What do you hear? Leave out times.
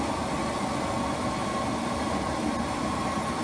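Pressure-washer steam cleaner running: a pressure washer feeding a rosebud-torch-fired mono-tube boiler, with steam jetting from the nozzle.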